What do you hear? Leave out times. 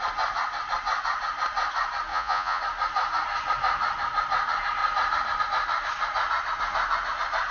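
A steady mechanical running sound, engine-like, with a fast flutter and almost no bass.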